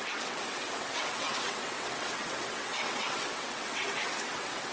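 Pencil lead scratching on paper in short sketching strokes, coming in about four quick pairs, over a steady background hiss.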